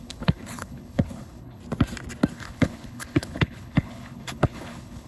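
Basketball dribbled on asphalt: about ten sharp bounces at an uneven pace, roughly two a second.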